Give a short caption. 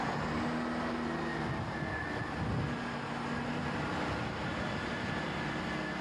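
Great Western Railway Turbo diesel multiple unit passing: the diesel engines run steadily, with the wheels rolling on the rails.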